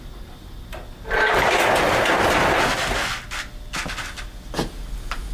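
A door opening, heard as a noisy swell lasting about two seconds, followed by a few sharp light clicks.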